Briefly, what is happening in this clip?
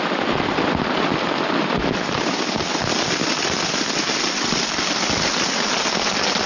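Heavy rain falling on a tent fly and a nylon tarp: a dense, steady hiss of rain with many sharp single drop hits.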